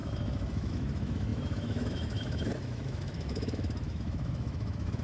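Many motorcycle engines running at low revs as a pack of bikes rolls along slowly, a steady close rumble with a rapid, even beat.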